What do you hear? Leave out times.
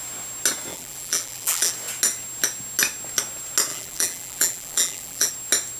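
A metal spoon clinking and tapping against a glass bowl and a ceramic bowl as SpaghettiOs are spooned out.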